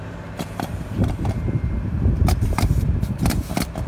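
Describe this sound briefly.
Pneumatic roofing nailer firing nails into asphalt shingles: a few sharp shots.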